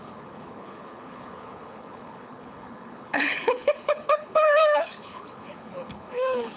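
A young child's high-pitched squeals: a quick string of short cries about three and a half seconds in, ending in a wavering one, then another short cry near the end.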